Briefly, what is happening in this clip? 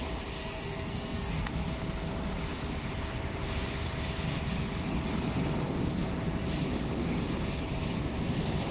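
Jet engines of a Boeing 737 MAX, CFM LEAP-1B turbofans, running at go-around thrust as the airliner climbs away on a missed approach. It is a loud, steady rumble with faint steady whining tones running through it.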